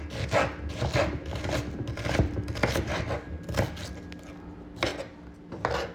Sound effects > Human sounds and actions
FOODCook chopping onion MPA FCS2
chop white onion
chopping, knife, onion, vegetable